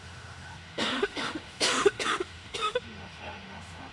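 A person coughing: a run of about five short, harsh coughs starting about a second in, then a faint voice in the background over a steady low hum.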